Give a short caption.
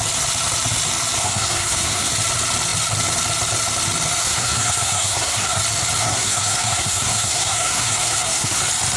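Electric toy's small motor and gears running continuously with a steady mechanical buzz, powered from a bench power supply.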